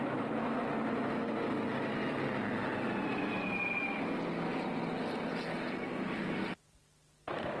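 Engines of historic single-seater racing cars running at speed as a group passes, a loud, steady mixed engine noise with a brief rising whine about three and a half seconds in. The sound drops out for under a second about six and a half seconds in, then returns.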